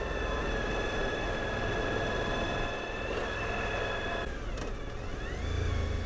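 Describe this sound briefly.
2014 Suzuki V-Strom 1000's V-twin engine running at road speed, heard from the saddle with heavy wind noise.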